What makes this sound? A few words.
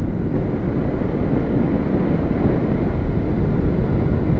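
motorcycle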